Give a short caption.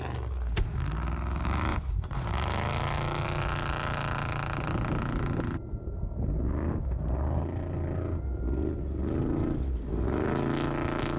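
Desert-racing trophy trucks' V8 engines revving hard as the trucks race past over the sand, the engine pitch climbing and falling with the throttle and as each truck goes by.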